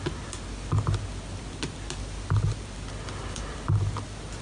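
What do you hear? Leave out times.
Clear acrylic stamp block being inked on an ink pad and pressed onto cardstock: about five dull taps and light clicks.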